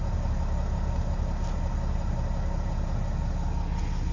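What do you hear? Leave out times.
Mercedes-Benz Sprinter van's engine idling steadily, heard from inside the cab as a low, even hum.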